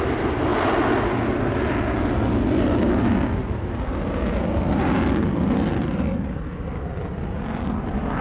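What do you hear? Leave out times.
F-35A Lightning II jet fighter passing by with a loud jet roar.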